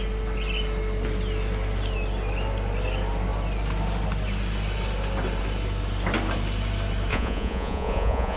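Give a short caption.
Hitachi 120 hydraulic excavator's diesel engine running steadily with a constant hydraulic tone as the bucket digs and lifts mud from a ditch.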